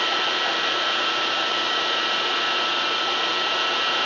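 Surface grinder's spindle and diamond wheel spinning: a steady mechanical hiss with a faint even whine.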